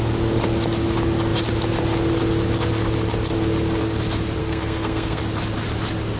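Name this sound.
dog digging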